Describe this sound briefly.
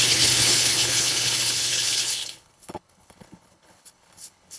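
Metal lathe running a finish facing pass on a cast iron cylinder casting with a carbide insert: a steady motor hum under a bright hissing cut.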